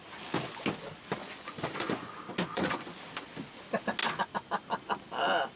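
Hard plastic fender step knocking and clattering against the cockpit fittings as it is handled and stowed: a string of sharp knocks, then a quick run of small clicks about three and a half seconds in.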